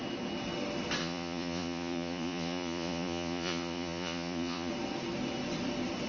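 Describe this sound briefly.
Steady whirring rush of a commercial kitchen extraction hood and gas wok burner running, with occasional sharp metallic clinks of a ladle against the wok as food is stir-fried.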